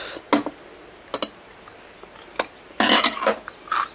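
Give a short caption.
A person eating at the table: chewing, and drinking from a bowl lifted off its saucer, with scattered light clicks of utensils and dishes.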